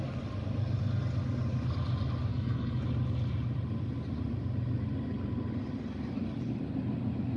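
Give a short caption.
BNSF northbound manifest freight train passing.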